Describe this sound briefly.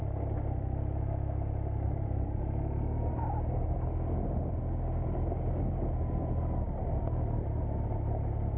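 Motorcycle engine running while the bike rides along, its pitch drifting slightly with the throttle over a strong, steady low rumble.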